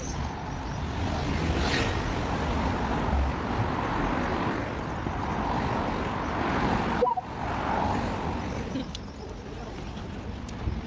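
City street noise: traffic and passing cars with some indistinct voices, steady apart from a brief break about seven seconds in.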